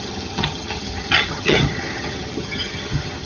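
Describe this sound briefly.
Metal slotted spoon clicking and scraping against a frying pan of hot oil as pastries are turned, in scattered separate knocks.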